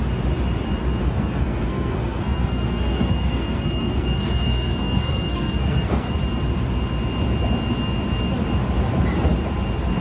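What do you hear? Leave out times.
Cabin noise of a Korail electric commuter train running at speed: a steady rumble of wheels on the track with a thin, constant high whine.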